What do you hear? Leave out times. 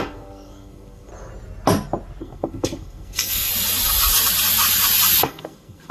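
Aerosol cleaner sprayed from a can onto the gears of an RC truck's center differential in a plastic tub.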